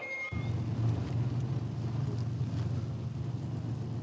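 Heavy vehicle engines running with a steady low rumble that comes in suddenly about half a second in.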